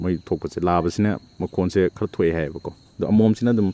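A man speaking throughout, with a steady, high-pitched insect call running underneath.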